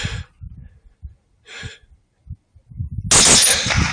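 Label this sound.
rifle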